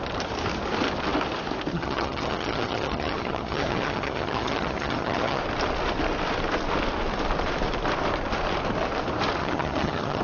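Small wood campfire crackling: a dense, steady run of small pops and snaps over a constant hiss.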